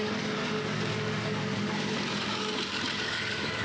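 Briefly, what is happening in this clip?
Pakistan Railways GEU-40 diesel-electric locomotive hauling a passenger express, approaching with its engine running and growing steadily louder.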